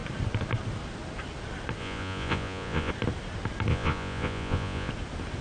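Irregular light clicks and taps over a low, muffled rumble: handling noise from a handheld camera being carried around, a few clicks louder than the rest.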